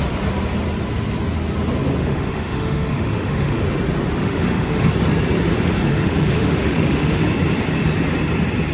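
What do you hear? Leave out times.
Train passing close by.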